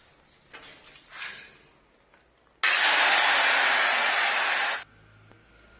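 Handheld angle grinder run against a granite strip in one burst of about two seconds, starting and stopping abruptly. Before it come a few light taps and handling knocks.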